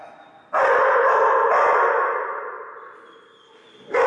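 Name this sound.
dog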